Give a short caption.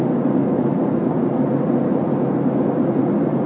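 Steady jet-airliner cabin noise on the upper deck of a Boeing 747-400 in flight: an even, unchanging rush with a low drone and a faint steady tone above it.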